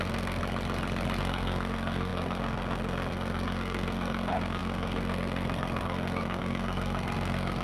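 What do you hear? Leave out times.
A 1936 Buffalo fire engine's motor running steadily, driving its 1,000 gpm pump while it throws a water stream.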